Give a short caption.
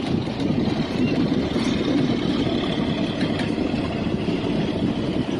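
Passenger express train running along the track, heard from an open coach door: a steady rumble of the wheels with wind rush.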